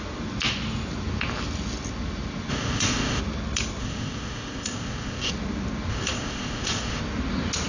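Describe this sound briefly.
Small pond snail shells being cracked one at a time with a hand-held stone on a hard surface.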